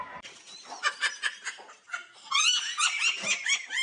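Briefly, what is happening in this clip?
A woman laughing hard.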